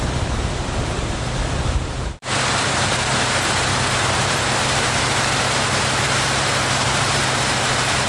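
Steady low engine drone under a loud, even rushing noise, dropping out briefly about two seconds in where two clips are joined.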